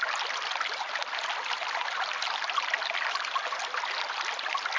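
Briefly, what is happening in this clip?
A shallow stream running over rocks and stone slabs, a steady babble of water with a bright, hissing rush that never lets up.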